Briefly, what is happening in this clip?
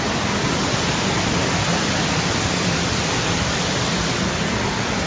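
Steady, loud rushing noise at an even level, spread from low to very high pitch, starting and stopping abruptly.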